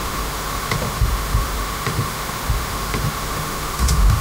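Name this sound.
keyboard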